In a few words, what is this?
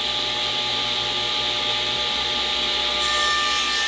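table saw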